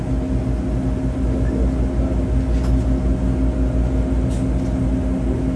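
Steady mechanical hum of convenience-store equipment: a low drone with a couple of fixed tones, and two faint clicks about two and a half and four and a half seconds in.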